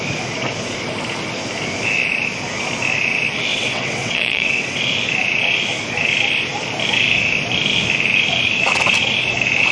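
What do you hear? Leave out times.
Night chorus of calling animals.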